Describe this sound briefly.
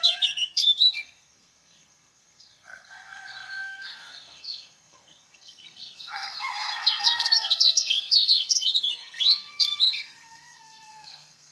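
Caged kecial kuning.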